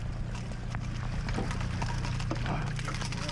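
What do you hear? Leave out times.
Yamaha outboard motor running steadily at low speed, with water churning around the boat. A few sharp knocks.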